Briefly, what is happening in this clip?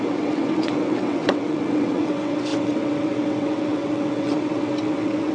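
Steady hum of kitchen ventilation.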